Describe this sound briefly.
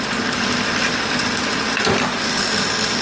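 Nakamichi LX-5 cassette deck rewinding a tape: a faint steady whir of the tape transport.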